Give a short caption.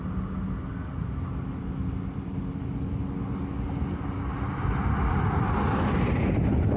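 Road traffic passing on a busy street.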